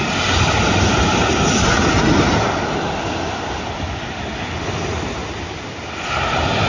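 Small waves breaking and washing over a shingle beach, swelling to a peak about one and a half seconds in, ebbing away, then swelling again near the end.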